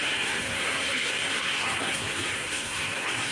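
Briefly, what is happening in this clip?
Puri deep-frying in hot oil in a kadai: a steady sizzle.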